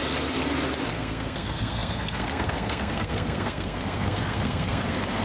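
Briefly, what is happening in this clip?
Ride-on scale model train passing close by: the locomotive's engine running steadily, and the wheels clicking over the rail joints as the cars roll past.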